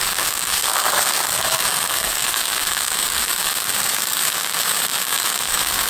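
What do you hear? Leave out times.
Food frying in a pan, a steady sizzle with a few sharp pops.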